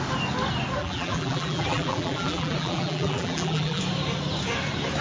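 Background birds chirping and chickens clucking, with a few light clicks of a ladle against a metal cooking pot a little past the middle.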